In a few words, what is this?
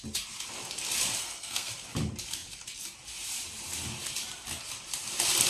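bouquet wrapping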